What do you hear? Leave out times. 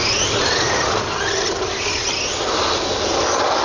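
1:16 RC truck driven by an airsoft AEG electric motor (EG1000 type) on a 7.4 V LiPo, running at high revs. Its high-pitched whine rises and falls again and again as the truck accelerates and slows.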